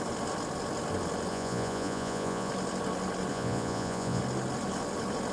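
Engine of an Isuzu aerial work platform truck running steadily while its boom raises the work platform, with a steady hiss and a low hum that swells now and then.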